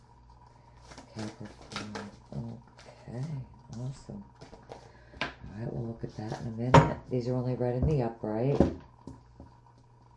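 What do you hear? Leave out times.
Tarot cards being drawn from the deck and laid on the table: a scatter of light clicks and taps of card stock, with low vocal sounds in between.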